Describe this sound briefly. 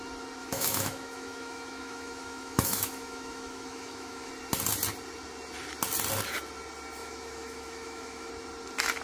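Stick (arc) welder tack-welding a steel square-tube gate frame.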